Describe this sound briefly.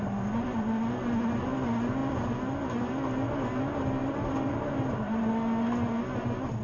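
Rallycross car's engine at racing revs, heard from inside the cockpit. Its note wavers up and down, holds steady briefly.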